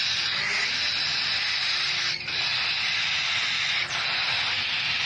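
Cockatiel chicks giving their hissing food-begging call as they are hand-fed, a steady rasping hiss broken by brief breaks about every two seconds.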